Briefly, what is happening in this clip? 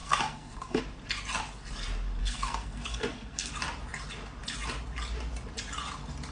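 Chunks of freezer frost being bitten and chewed close to the microphone: irregular crisp crunching.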